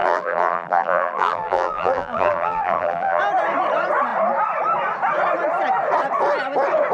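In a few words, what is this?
dogs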